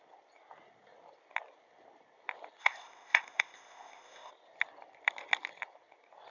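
Sharp, irregular taps and clicks, a few spaced out and then a quick cluster of five or six about five seconds in, over a faint steady background hum of ambient noise.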